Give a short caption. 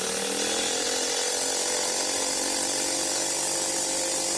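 Small OHV engine running under throttle-by-wire control, its speed set from a hand-turned knob through an electric throttle actuator.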